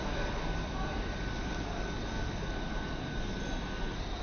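Pizza vending machine running while it prepares an order: a steady mechanical hum and low rumble with a high, even whine that cuts off about four seconds in.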